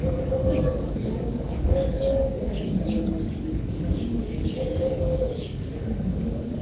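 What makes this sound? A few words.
dove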